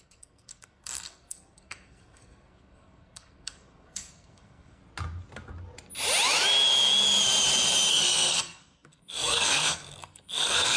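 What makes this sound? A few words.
power drill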